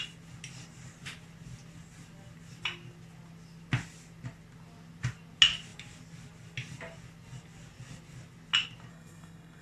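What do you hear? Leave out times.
Wooden rolling pin rolling out a thin sheet of dough on a floured countertop.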